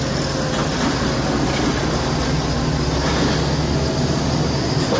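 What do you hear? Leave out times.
Diesel engines of a tipper truck and a SANY SY225 excavator running together under load, with rock clattering as the excavator loads the truck.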